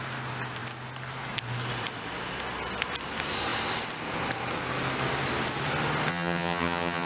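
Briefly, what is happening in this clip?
Street traffic: cars running along the road beside the curb.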